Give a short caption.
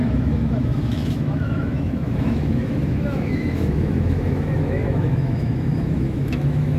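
A steady low mechanical drone runs throughout.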